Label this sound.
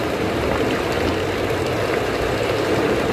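rain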